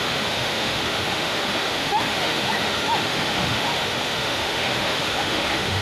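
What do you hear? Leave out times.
Shallow river rapids rushing steadily over rocks.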